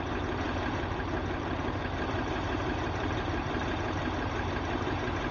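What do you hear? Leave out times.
An engine idling steadily with a fast low pulse and a thin steady tone above it, unchanging throughout.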